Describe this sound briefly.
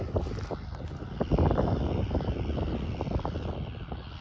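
A distant farm tractor pulling a field cultivator, a low steady engine drone, with wind rumbling on the microphone.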